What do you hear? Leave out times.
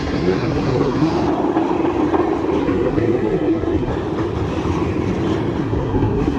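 Canadian National freight train rolling past close by: a steady, loud rumble and rattle of freight cars, with steel wheels on the rails.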